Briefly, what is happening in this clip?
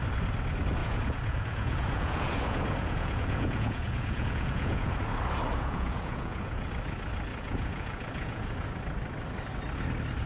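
Motor vehicle driving in city traffic: a steady low rumble of engine and road noise.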